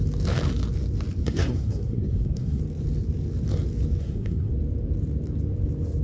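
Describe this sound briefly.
Dry grass and leaves rustling and crackling as a person walks a bicycle through them, with a plastic bag crinkling.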